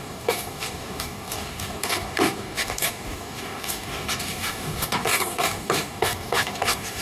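Small hand trowel scraping and jabbing into sand, working a granular soil amendment into the top layer. Separate gritty strokes, one louder about two seconds in, then a quick run of about three strokes a second near the end.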